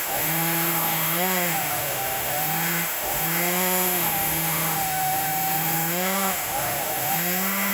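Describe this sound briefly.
Chainsaw cutting through a tree limb, its engine note dropping and picking back up over and over as the chain bites into the wood.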